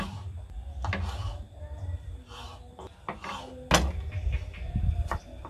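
Kitchen knife cutting meatballs and then a garlic clove on a wooden chopping board: irregular knocks of the blade against the board, with one sharp knock just before four seconds in.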